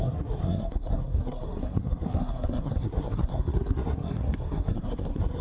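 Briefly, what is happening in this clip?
Steady wind buffeting on the microphone of a handlebar-mounted action camera on a road bike moving at about 55 km/h, with the hiss of bicycle tyres on a wet road.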